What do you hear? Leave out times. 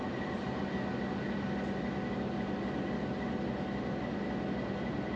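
GEU-20 diesel-electric locomotive idling at close range: a steady engine hum with a constant low drone and a faint high whine.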